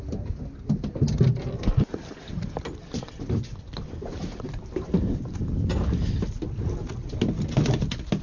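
Wind buffeting the microphone on a small boat, with irregular knocks, rustles and fabric rubbing against the camera as a freshly caught whiting is handled.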